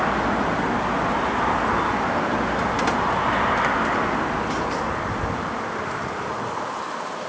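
Road traffic going by: a steady rushing noise with a low rumble that swells around the middle and fades out after about five seconds. A few faint small clicks sound over it.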